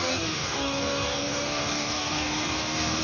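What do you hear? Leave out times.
Modenas NS200 motorcycle's single-cylinder engine under hard acceleration. Its pitch climbs.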